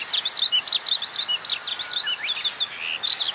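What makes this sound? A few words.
bird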